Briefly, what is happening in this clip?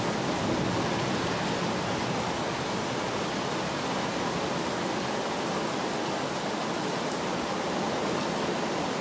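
Steady rain hissing.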